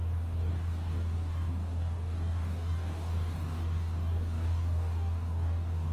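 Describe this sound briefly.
Boat engine running with a steady low drone, heard from the deck, with wind and water noise over it.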